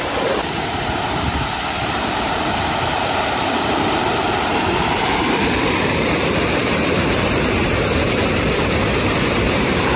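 River water rushing steadily over a rock ledge below a dam.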